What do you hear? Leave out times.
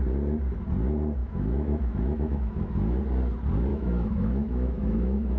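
Motorcycle engines revving at low speed, the pitch rising and falling again and again over a steady low rumble.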